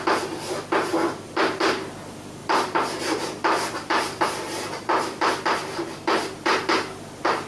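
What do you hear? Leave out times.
Chalk writing on a chalkboard.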